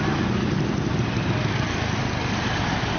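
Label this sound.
traffic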